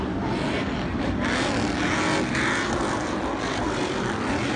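Several Stadium Super Truck race-truck engines running hard as the trucks race around a dirt track, a loud continuous engine noise that swells about one and a half seconds in.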